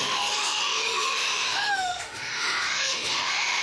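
A crowd of young children shouting and cheering together, many high voices overlapping, with a brief lull about halfway through.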